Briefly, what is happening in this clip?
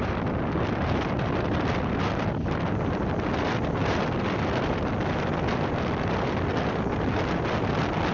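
Loud, steady wind rushing over the microphone held out of the window of a moving passenger train, with the train's running noise underneath.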